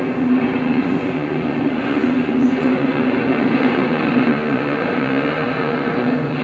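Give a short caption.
Film soundtrack of engine and traffic noise played over a hall's loudspeakers.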